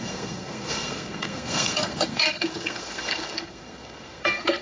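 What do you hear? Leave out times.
Metal drinking flask being handled, its cap twisted and its metal parts clinking with a short ring.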